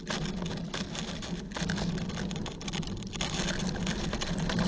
Lithuania, piece of cardboard on Maneiciai mound - piece of cardboard on Maneiciai mound
recorded with contact microphones. found object: piece of cardboard in wind